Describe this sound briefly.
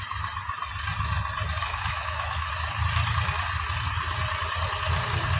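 Diesel farm tractor engine running steadily under the load of a full trailer, growing louder as the tractor comes closer.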